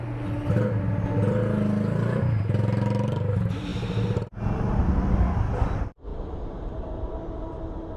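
Petrol-pump forecourt machinery and vehicle engines: a steady motor hum that grows louder and shifts in pitch for a few seconds, then is broken off sharply twice and goes on quieter.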